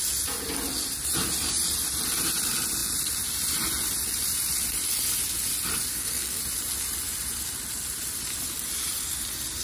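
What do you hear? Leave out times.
Bacon-wrapped duck breast pieces sizzling steadily on a gas grill, with bacon fat dripping onto the burners and flaring up.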